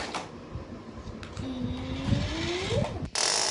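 A toy remote-control car's small electric motor whirring, its pitch holding and then rising. About three seconds in it is cut off suddenly by a loud, steady hiss.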